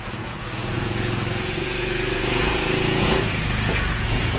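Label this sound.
engine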